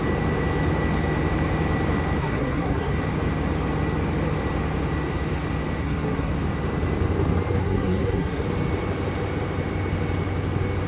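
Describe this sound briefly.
SM42 diesel shunting locomotive hauling loaded hopper wagons at walking pace, its engine droning steadily along with the rumble of the wagons' wheels on the rails, growing fainter as the train moves away.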